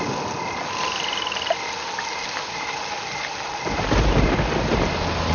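Rain falling steadily, with a high chirp repeating evenly throughout. About three and a half seconds in, a car's engine rumble comes in and grows louder as the car approaches.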